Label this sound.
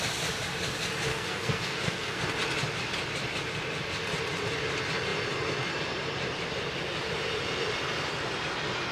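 steam locomotive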